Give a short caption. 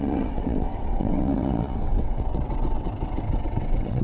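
Enduro dirt bike engine pulling at low revs in uneven bursts as the bike is worked up over rocks, with knocks and clatter from the bike against the stones.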